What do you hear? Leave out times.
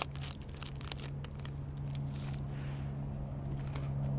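Plastic wrapper of a pack of peanut butter sandwich crackers being torn open and handled.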